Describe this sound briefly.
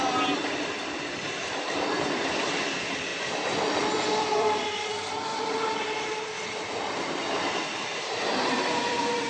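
EMU local train coaches rolling slowly past at close range: a steady rumble and clatter of wheels on rail, with drawn-out whining tones that drift slightly in pitch.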